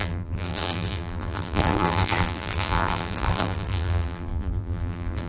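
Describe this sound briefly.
A page of a picture book being turned by hand: faint paper rustling and crinkling.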